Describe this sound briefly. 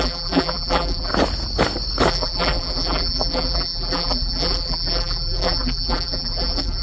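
Steady, high-pitched insect chorus.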